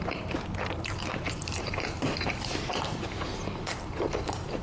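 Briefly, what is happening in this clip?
Close-miked eating: biting into and chewing a carne asada taco in a soft flour tortilla, with many small wet mouth clicks and smacks.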